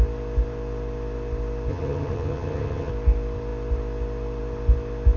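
Steady electrical hum with several overtones, with soft low thumps at uneven intervals.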